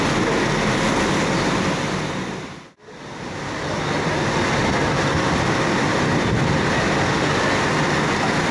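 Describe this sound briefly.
Double-decker long-distance coaches driving past on wet pavement: diesel engines running under a steady wash of traffic and tyre noise.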